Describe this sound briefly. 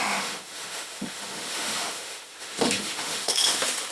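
Cardboard and bubble wrap rustling and crinkling as a bubble-wrapped bench power supply is pulled out of a cardboard box.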